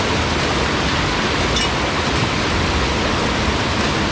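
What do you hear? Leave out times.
Shallow river running over rocks: a steady hiss of flowing water, with a few faint knocks.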